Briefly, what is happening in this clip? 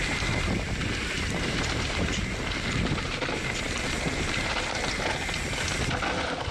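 YT Capra enduro mountain bike ridden fast down a rough dirt trail: a continuous rumble and rattle of tyres and frame over roots and ground, with wind buffeting the action-camera microphone.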